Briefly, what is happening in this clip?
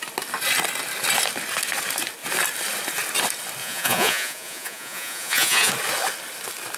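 Irregular rustling and crunching of a backpack.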